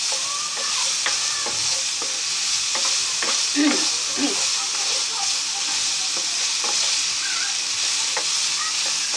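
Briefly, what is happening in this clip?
Diced pork and sliced hotdogs sizzling steadily as they fry in a nonstick pan, with a wooden spatula scraping and tapping the pan in short scattered clicks as they are stirred.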